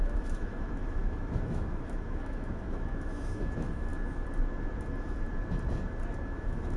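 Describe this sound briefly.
Running noise of a JR Central 117 series electric train heard from inside the cab: a steady rumble of wheels and motors, with occasional clicks of the wheels over rail joints and points. A thin high whine sits over the rumble.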